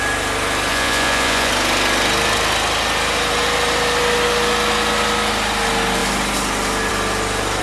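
Steady mechanical running noise with a low hum from shop machinery. A faint tone in the hum shifts pitch slightly a couple of times.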